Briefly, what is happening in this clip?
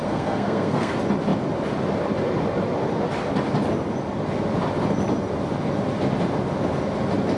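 Electric commuter train running, heard from inside the car: a steady rumble of wheels on rail with a constant hum.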